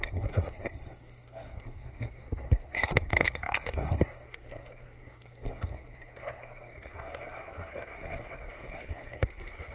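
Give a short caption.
Muffled underwater sound picked up by an action camera in its waterproof housing: low, uneven water rumble with scattered knocks and clicks.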